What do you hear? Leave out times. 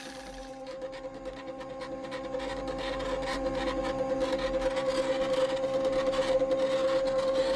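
Homemade CNC mill with a single-insert face-milling cutter cutting a metal T-slot nut blank: a steady whine from the X2 mini mill spindle motor under a hissing, ringing cutting noise.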